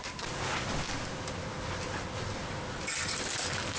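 Hands handling a foil-covered sculpture: faint rustling and a few light clicks, then a louder stretch of crinkling near the end.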